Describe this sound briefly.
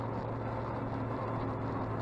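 Six-cylinder engine of a Fordson Power Major tractor running steadily as it drives along the road, heard from the driver's seat.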